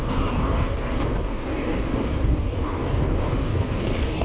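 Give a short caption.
Wind buffeting the microphone and mountain bike tyres rolling over a dirt singletrack.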